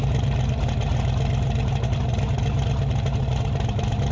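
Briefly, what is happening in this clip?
An engine running at a steady idle, loud and even throughout.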